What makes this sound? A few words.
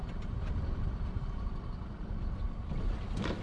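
outboard motor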